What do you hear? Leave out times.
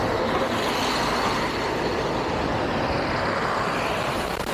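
City buses driving past close by: first an articulated bus.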